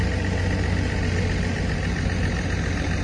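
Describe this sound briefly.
D60 bulldozer's diesel engine running steadily.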